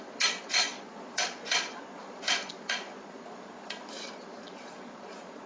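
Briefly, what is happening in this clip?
Silicone basting brush knocking and scraping against a small stainless steel saucepan.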